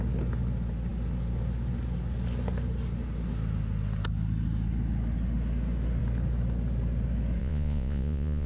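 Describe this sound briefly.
Engine of a heavily loaded log truck running steadily at low speed as it crawls through deep mud ruts, a low, even drone.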